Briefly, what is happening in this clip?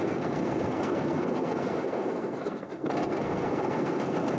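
Engine of a vintage-style open roadster running steadily as it drives along.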